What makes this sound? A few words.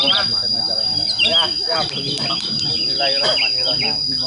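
birds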